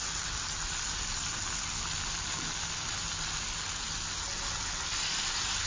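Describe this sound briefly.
Chopped onion, tomato and garlic frying in oil in a kadai.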